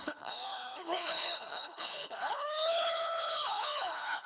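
A woman wailing and crying out in high, wavering cries: several short ones, then one long held cry about halfway through that falls away near the end.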